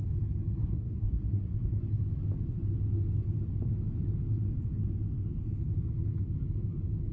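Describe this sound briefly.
Jet airliner cabin noise in flight: a steady, low rumble of engines and airflow heard from inside the cabin.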